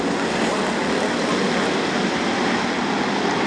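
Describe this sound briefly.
A field of WISSOTA Street Stock cars racing on a dirt oval, their engines running hard together in one steady, loud din.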